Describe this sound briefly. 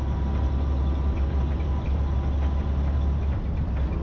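Engine and road noise of a military cargo truck driving slowly, heard from its open cargo bed: a steady, heavy low rumble.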